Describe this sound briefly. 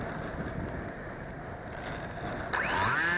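Wind rushing over an onboard camera on a model aircraft.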